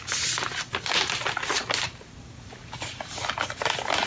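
A wrapper crinkling as it is handled, in two bouts of a second or two each.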